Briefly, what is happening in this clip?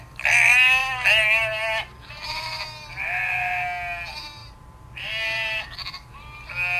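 Sheep bleating.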